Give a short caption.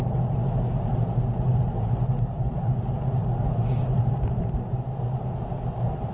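Wind rushing over a camera microphone during a bicycle ride, a steady low rush with road noise underneath.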